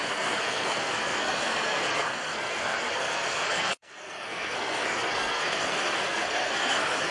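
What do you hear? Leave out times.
Steady rushing roar of rough sea and breaking surf, with no separate wave crashes standing out.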